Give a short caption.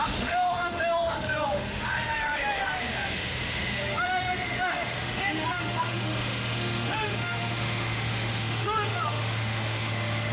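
Ford TW-20 tractor's turbocharged six-cylinder diesel engine running steadily under heavy load as it pulls a sled down the track.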